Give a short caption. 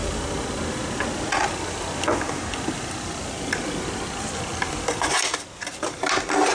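Handling noise from the open metal chassis of a cassette deck being moved and turned on a towel: scattered clicks and knocks.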